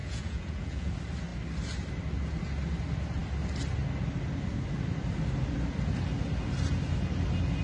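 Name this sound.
sickle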